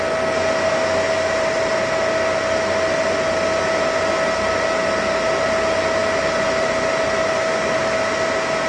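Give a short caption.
Electric train passing.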